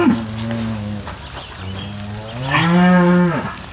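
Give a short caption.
Cow in labour mooing during a hand-assisted calving: three long, loud moos.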